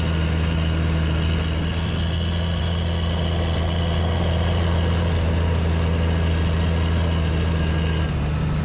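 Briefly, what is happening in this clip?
Fendt 930 Vario TMS tractor's six-cylinder diesel running steadily while pulling a full grass wagon, with a turbo whistle over the engine note.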